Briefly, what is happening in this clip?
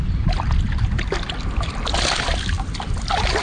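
A hooked bass splashing at the surface several times as it is reeled toward a kayak, over water sloshing against the hull and a low steady rumble.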